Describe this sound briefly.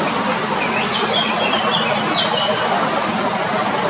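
Lakeside ambience.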